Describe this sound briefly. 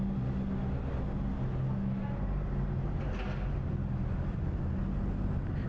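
Honda CB650R's inline-four engine running steadily at low revs while the bike rolls slowly.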